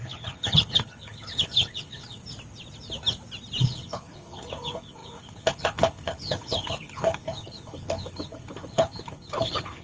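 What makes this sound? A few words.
chickens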